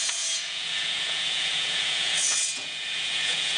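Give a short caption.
Double-head circular saw for pallet stringers running steadily.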